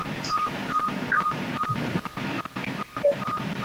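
Hospital bedside patient monitor beeping faintly over a video call, short even beeps at one pitch about two a second. The beeping signals that the patient's heart rate has gone up.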